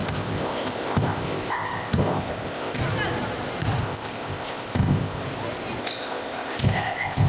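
A basketball being dribbled on an indoor court floor, making irregular thuds, mixed with short high squeaks from sneakers and players calling out.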